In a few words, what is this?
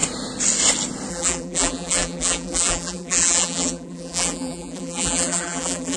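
wire brush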